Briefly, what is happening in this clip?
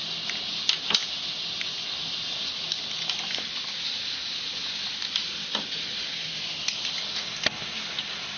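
Hailstorm: hailstones pelting a paved yard and garden, a steady hiss with scattered sharp clicks of single stones striking.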